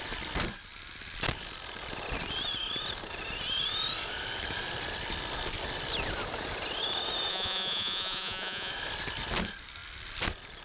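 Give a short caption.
The electric motor and drivetrain of a radio-controlled short course truck, heard from its onboard camera.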